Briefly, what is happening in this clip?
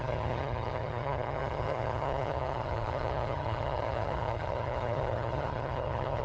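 Train rolling across a railway bridge, wheels on rail making a steady, loud rumble that goes on without a break.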